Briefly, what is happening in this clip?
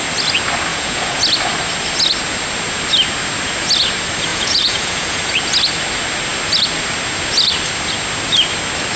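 A bird calling over and over.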